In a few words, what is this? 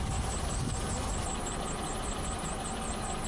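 tyre air leak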